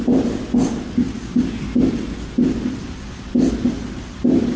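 Marker pen writing on a whiteboard: a quiet run of short, irregular strokes and taps, roughly two a second, as letters are drawn.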